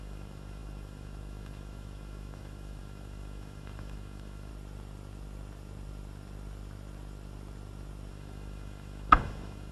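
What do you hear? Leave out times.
Steady low hiss and hum of an old film soundtrack with no dialogue.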